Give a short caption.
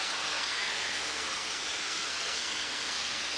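Radio-controlled stock trucks racing on an indoor dirt track: a steady, high hiss of their motors and tyres, with no single loud event standing out.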